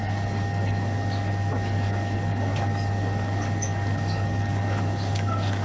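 Hot-air rework gun blowing steadily onto a TV power-supply board, a low even hum, heating the solder to free a burnt MOSFET. The blower cuts off just before the end, with a sharp click shortly before that.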